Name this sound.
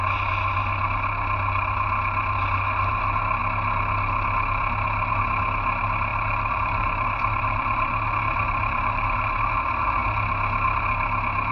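tractor engine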